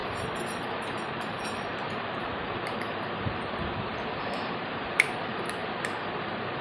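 A cat eating dry kibble from a steel bowl: scattered small crunching clicks and light clinks against the metal, with one sharper clink about four and a half seconds in, over a steady background hiss.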